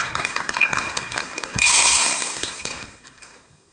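Audience clapping after a correct answer: scattered claps that swell into a brief louder burst of applause about two seconds in, then die away.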